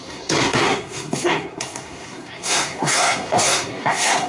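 A cleaver chopping raw chicken on a wooden chopping board, with a few sharp chops in the first second and a half. Then comes a regular run of rasping blade strokes, about three a second.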